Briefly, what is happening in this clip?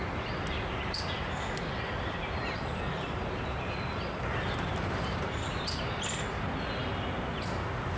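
Outdoor nature ambience: a steady noise bed with faint bird chirps and scattered sharp clicks.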